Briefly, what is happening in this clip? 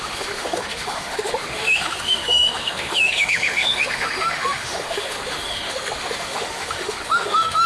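Birds chirping and trilling over a steady trickle of running water. It is a short nature recording looped.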